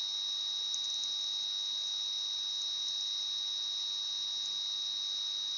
Grybeliai, Lithuania, listening to atmospheric vlf
handheld VLF receiver. listening to distant lightnings and atmospheric electricity
10 February, 15:30